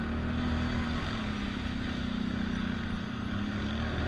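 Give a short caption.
ATV engine running under throttle while riding a dirt trail, its pitch dipping and rising with the throttle, over a steady rushing noise.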